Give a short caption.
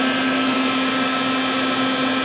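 CNC vertical milling center running a program, its spindle and drives giving a steady whine while a ground-to-taper carbide end mill works the bolt-pattern holes in a metal index plate.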